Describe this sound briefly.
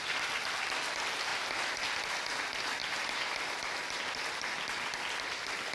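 A crowd applauding steadily, with many individual sharp claps standing out from the dense clapping.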